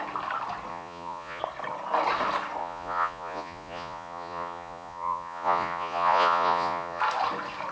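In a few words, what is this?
water sloshing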